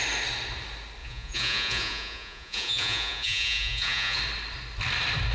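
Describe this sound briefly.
A squash rally.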